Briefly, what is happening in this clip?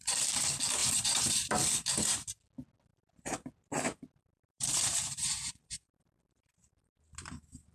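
Aluminium foil crinkling and rustling in irregular bursts as it is handled.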